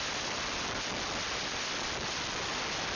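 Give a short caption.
Wind rushing over the microphone of a camera on a mountain bike moving fast down a trail.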